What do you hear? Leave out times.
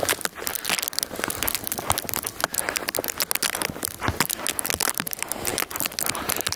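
Sleet and ice pellets ticking and crackling in a dense, irregular patter on surfaces and snow during an ice storm.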